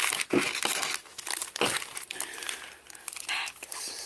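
Foil wrappers of Pokémon TCG booster packs crinkling and rustling as they are handled, with one sharp click or tap a little under two seconds in.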